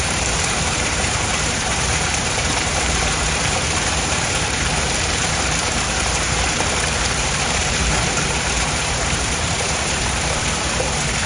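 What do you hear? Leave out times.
Steady hiss of water splashing and running into a pond, an even rushing noise with no distinct events.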